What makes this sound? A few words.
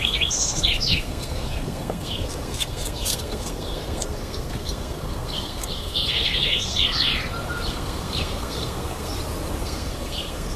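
bird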